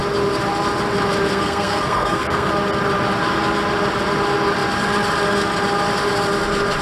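Claas Jaguar 860 self-propelled forage harvester chopping maize, its engine and chopping drum giving a loud, steady drone with several held tones, alongside the engine of the tractor pulling the trailer it fills.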